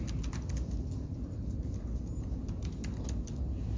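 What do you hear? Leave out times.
Classroom room tone: a steady low hum with scattered faint clicks and taps.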